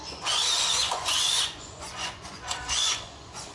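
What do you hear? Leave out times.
A WPL B-1 RC military truck's small electric motor and gearbox whining in bursts as the throttle is worked.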